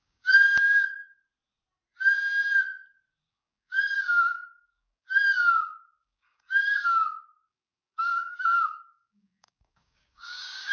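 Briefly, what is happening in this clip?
A boy blowing into his cupped hands to imitate a conch shell, giving a series of about sixteen high, whistle-like blasts.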